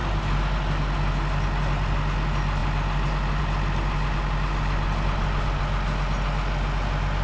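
New Holland TM190's six-cylinder turbo diesel engine running steadily at a constant speed. It is working its oil round through a restrictor to bring the transmission oil up to operating temperature before calibration.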